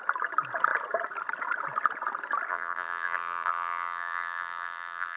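Underwater bubbling and crackling from a diver's scuba regulator. A steady hiss switches on about two and a half seconds in and stops near the end.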